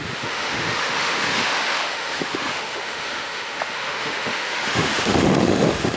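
Sea waves washing and splashing against rocks, with wind buffeting the microphone; the wind noise comes in louder gusts in the last couple of seconds.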